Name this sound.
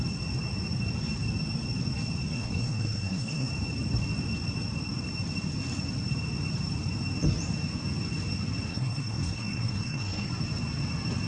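ambient noise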